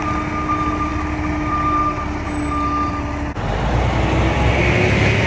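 Peterbilt 520 garbage truck with a McNeilus ZR side-loader body running, its engine noise carrying a steady whine. About three and a half seconds in the sound changes abruptly to a deeper engine rumble, and a hiss of air follows near the end.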